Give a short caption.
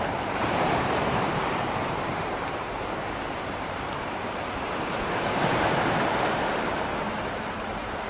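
Small sea waves breaking and washing over a stony shore.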